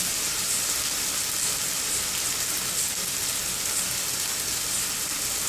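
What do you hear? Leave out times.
Masala-coated catla fish slices shallow-frying in oil on a flat griddle: a steady sizzle with small crackles scattered through it.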